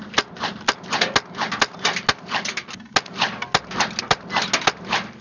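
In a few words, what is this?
gun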